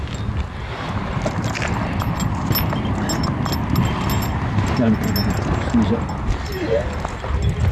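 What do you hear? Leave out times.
Footsteps crossing dry, bare ground.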